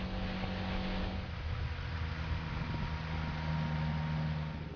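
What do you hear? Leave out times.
Boat motor running under way with wind and water rushing past.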